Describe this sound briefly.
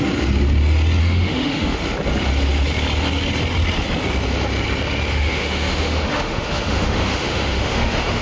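Steady road-travel noise of a moving vehicle.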